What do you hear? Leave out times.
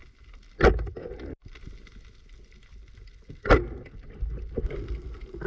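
Underwater sound picked up by a diver's camera.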